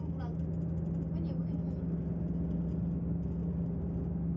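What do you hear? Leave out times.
Steady low engine hum and road noise inside the cabin of a moving bus.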